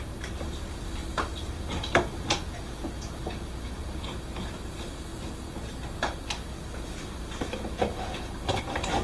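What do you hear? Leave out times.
Scattered clicks and knocks of bar clamps and wooden parts being handled and adjusted on a workbench.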